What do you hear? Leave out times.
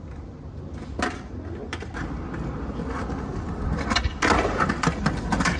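Skateboard wheels rolling on concrete paving with a steady low rumble. Sharp clacks of the tail popping and the board landing during flat-ground tricks break into it.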